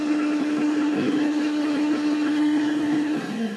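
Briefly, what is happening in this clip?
Diesel engine of a knuckleboom log loader running at steady high revs while the loader works.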